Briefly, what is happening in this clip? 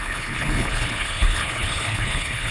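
Steady rush of wind over a camera microphone in flight under a tandem paraglider, with a low buffeting rumble.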